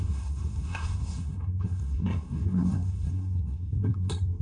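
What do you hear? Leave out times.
Sewing machine stitching a small box through thick quilted layers in three short runs: rapid needle strokes with a motor whine that winds down each time the machine stops for the fabric to be turned. A sharp click comes between the first two runs, and a steady low hum lies underneath.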